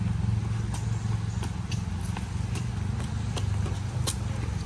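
Running footsteps slapping on a concrete path in quick, uneven succession, loudest about four seconds in as the runner turns close by, over a steady low rumble.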